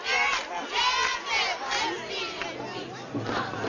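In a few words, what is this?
crowd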